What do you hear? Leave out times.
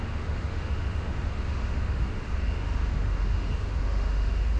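Road traffic around a bus station: a steady low rumble of bus engines and tyre noise on wet road.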